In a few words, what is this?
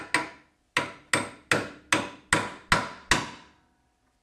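hammer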